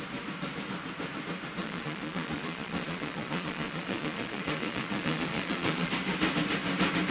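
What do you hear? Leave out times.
Steam locomotive 50 3648 hauling a passenger train, growing steadily louder as it approaches under steam.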